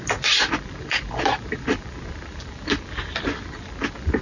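A person eating a spoonful of Honey Nut Cheerios in almond milk: soft, irregular crunching and chewing, with small spoon-and-bowl clicks and scrapes.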